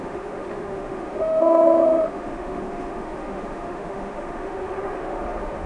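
LKAB IORE (Bombardier TRAXX) electric locomotives hauling an iron-ore train, a steady rumble, with one short horn blast of several notes together about one and a half seconds in, lasting just under a second.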